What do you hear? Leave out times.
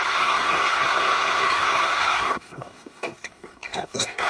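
Bench milling machine running with an end mill taking light facing cuts on a model-engine casting.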